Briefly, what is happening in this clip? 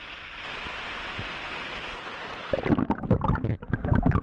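Stream water in three takes: a faint steady trickle of a creek.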